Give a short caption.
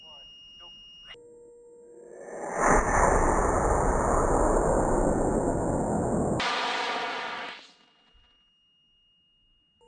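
A high-power rocket motor firing at liftoff some distance away.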